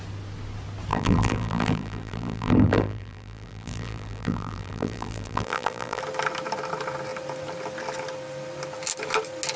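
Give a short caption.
Metal parts of an old electric drill's bottle-capping head clicking and clinking as they are handled and taken apart.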